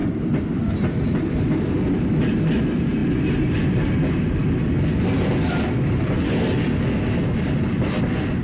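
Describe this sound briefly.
Container freight train passing close by at speed.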